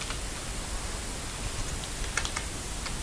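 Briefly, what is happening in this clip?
Computer keyboard keys being pressed: a few scattered keystrokes.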